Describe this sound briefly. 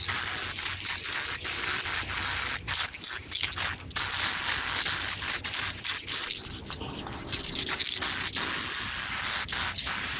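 Samurai 2K aerosol paint can spraying silver paint onto a wheel rim in many short bursts with brief breaks between them.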